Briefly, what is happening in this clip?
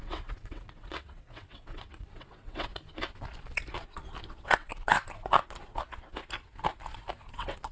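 Close-miked chewing and crunching, irregular and continuous: a person eating handfuls of rice with sambal and raw kenikir leaves.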